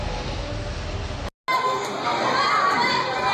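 Low background room noise, then a brief dropout about a second in, followed by many children's voices chattering and calling out in a large gymnastics hall.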